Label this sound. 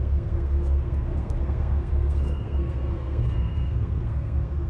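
engine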